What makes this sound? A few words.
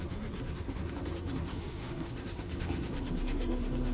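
coin scratching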